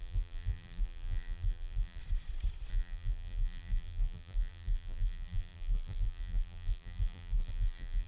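Rapid, uneven low thumps and rumble, several a second, from the jolts of a mountain bike climbing a grooved concrete road, carried into the camera's microphone.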